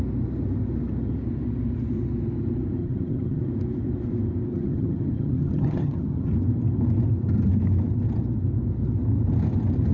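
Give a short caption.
Ford Transit heard from inside the cabin while on the move: steady engine and road rumble, with a few short knocks and rattles.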